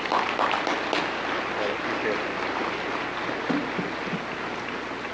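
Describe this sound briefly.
Audience applauding.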